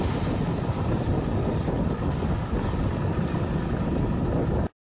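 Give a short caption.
Wind rushing over the microphone while riding along a wet road, with vehicle engine and tyre noise underneath, steady and loud.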